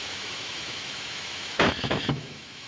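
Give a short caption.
Pneumatic cable insulation stripping machine cycling.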